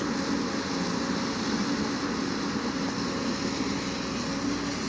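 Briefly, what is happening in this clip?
Diesel engine of a JCB tracked excavator running steadily as it loads rock into a dump truck.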